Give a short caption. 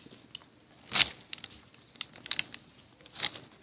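Paper sandwich wrapper crinkling and rustling as it is pulled open, in a series of short irregular crackles.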